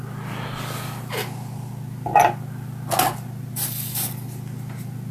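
Low steady electrical hum with a few faint clicks from handling a small slot-car motor, and a brief soft hiss about three and a half seconds in.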